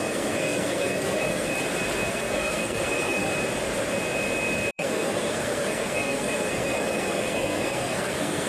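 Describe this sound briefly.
Steady hum and hiss of a fish room's aquarium aeration and filtration equipment.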